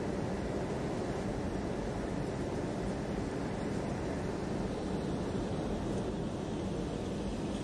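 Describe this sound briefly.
Steady cabin noise of an airliner on its landing approach: engines and rushing air, an even low rumble with no change.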